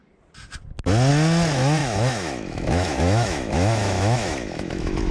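Chainsaw starting up a little over half a second in and revving, its pitch rising and dropping several times, then falling to a lower, rougher running sound near the end.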